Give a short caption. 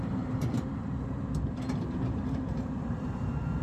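JCB crawler excavator's diesel engine and hydraulics running steadily, the engine note shifting slightly as the arm and bucket are worked. About a dozen sharp knocks and clanks break through it as the bucket digs into sand and rock.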